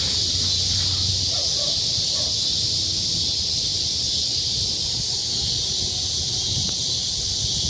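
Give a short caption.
Steady high-pitched chorus of insects.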